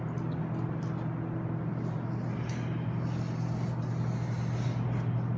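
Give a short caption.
A loud, steady machine drone with a hiss, holding one low pitch throughout.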